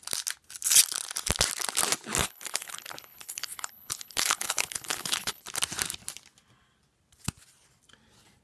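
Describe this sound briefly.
Foil wrapper of an Upper Deck hockey card pack being torn open and crinkled.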